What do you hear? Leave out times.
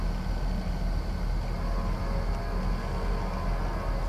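Steady low rumble of diesel train locomotives.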